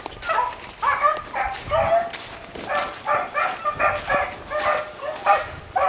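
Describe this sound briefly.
Beagles baying as they run a rabbit's track.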